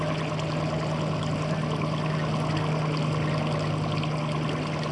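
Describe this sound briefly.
Small outboard kicker motor on a fishing boat running steadily at trolling speed, a constant low hum, with water noise along the hull.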